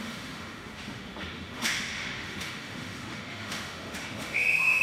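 Hockey sticks and puck knocking in a scramble at the net, several sharp clacks, the loudest a little under two seconds in. Near the end a referee's whistle blows one long steady blast, stopping play for a penalty.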